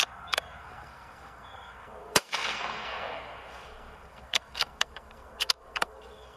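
A Rossi RB17 .17 HMR bolt-action rifle fires once, about two seconds in; the sharp report is followed by an echo that lingers for over a second. Before and after the shot, the bolt is worked with a quick series of sharp metallic clicks.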